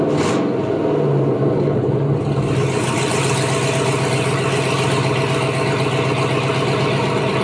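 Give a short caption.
LQ4 6.0-litre LS V8 running steadily.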